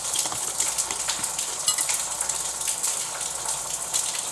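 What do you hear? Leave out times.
Steady rushing hiss with many faint scattered clicks, even in level throughout.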